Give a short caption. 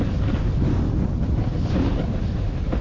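Wind buffeting a helmet-mounted action camera's microphone as it rushes down a ski slope, a steady low rumble.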